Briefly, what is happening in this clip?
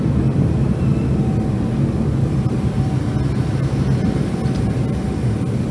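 Airport ramp noise.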